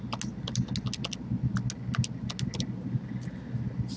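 Calculator keys being pressed in quick, irregular succession, a dozen or more small clicks, as a calculation is keyed in; the clicks thin out in the last second.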